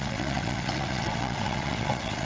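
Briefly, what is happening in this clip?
Komatsu D21P-6 dozer's four-cylinder diesel engine running at a steady, unchanging speed.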